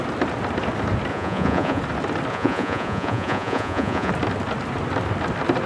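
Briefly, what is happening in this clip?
Heavy rain pattering on window glass, steady throughout, with individual drops ticking sharply here and there.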